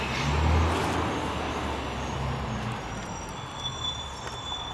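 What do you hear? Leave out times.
Wood fire burning in a rocket stove under a boiling enamel teapot.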